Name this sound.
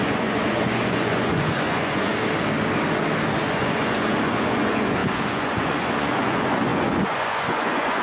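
sparrow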